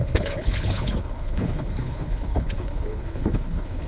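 Wind buffeting the microphone on an open boat at sea, a steady low rumble, with water moving around the hull. A few short, sharp sounds come about half a second in.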